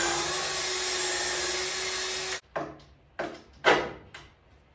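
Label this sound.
cordless drill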